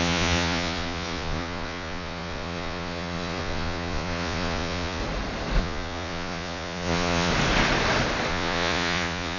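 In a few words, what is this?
sea waves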